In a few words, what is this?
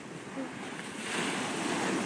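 ocean waves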